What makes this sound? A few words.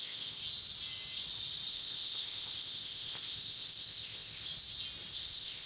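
cicadas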